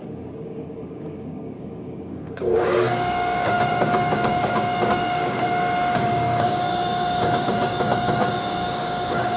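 Coal Iron Works 25-ton hydraulic forging press's pump, humming low and then, about three seconds in, jumping to a louder steady whine with light clicks and knocks as the press works under load on the hot axe head.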